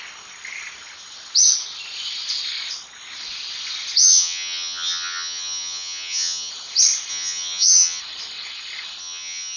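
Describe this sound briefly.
Outdoor forest ambience.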